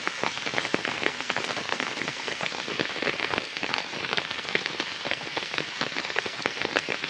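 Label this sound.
rain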